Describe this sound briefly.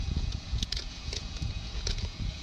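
Fillet knife cutting along a yellow jack, a scattered series of short crisp scrapes and clicks as the blade works through skin, scales and bone, over a low, uneven rumble.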